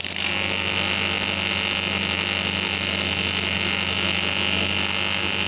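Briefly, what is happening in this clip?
AC TIG welding arc on cast aluminium, a steady buzzing hiss over the Hobart Beta-Wave 320 welder's hum.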